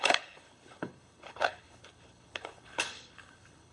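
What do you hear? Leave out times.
Scattered clicks, taps and clatters of hand work on a chainsaw: a small socket ratchet clicking on the saw, and its plastic top cover and air filter being handled.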